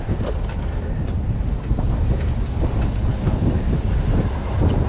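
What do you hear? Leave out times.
Wind buffeting the microphone of a camera on a moving bicycle, a heavy low rumble that rises and falls, with scattered light clicks and rattles.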